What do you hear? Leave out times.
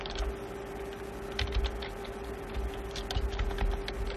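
Computer keyboard being typed on in irregular runs of keystrokes, with a steady hum underneath.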